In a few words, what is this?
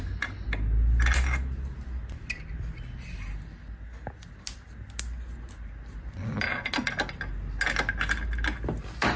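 stitching machine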